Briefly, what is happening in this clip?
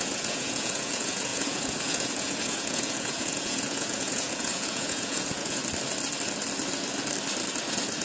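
Metal lathe running steadily: a continuous mechanical whir with a hiss over it and a few faint knocks.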